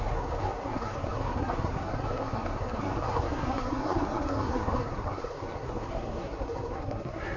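Motorcycle engine running steadily at low speed, a fast even putter, heard from on the bike itself as it rolls slowly along.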